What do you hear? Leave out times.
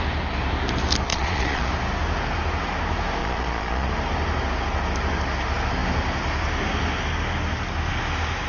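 Steady low drone of a tugboat's diesel engine under way, with an even rushing noise of wind and sea over it.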